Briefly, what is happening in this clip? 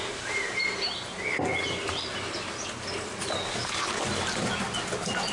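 Young quails peeping with faint, short, high chirps, over rustling.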